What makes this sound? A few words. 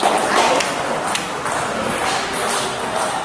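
table tennis ball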